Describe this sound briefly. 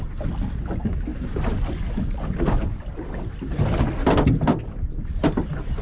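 Wind rumbling on the microphone and water against the hull of a small boat.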